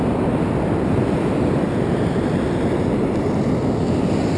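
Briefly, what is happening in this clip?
Steady low rush of ocean surf mixed with wind buffeting the microphone.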